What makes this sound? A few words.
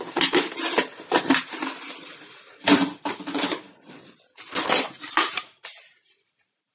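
cookware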